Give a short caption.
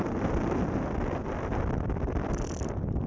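Wind buffeting the microphone of a fast-moving ice boat, over the rumble of its runners on the lake ice.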